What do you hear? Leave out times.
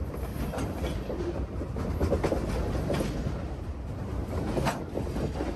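Freight train cars rolling directly over a microphone lying between the rails.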